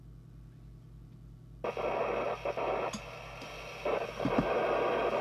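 Lowe TX40 CB radio's receiver hiss from its loudspeaker, switching on abruptly about two seconds in as the front-panel controls are worked, with a few clicks and louder from about four seconds in. A low steady hum runs underneath.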